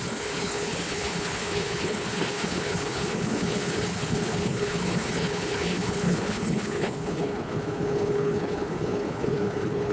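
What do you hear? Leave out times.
Grizzly 17-inch bandsaw running with a constant hum.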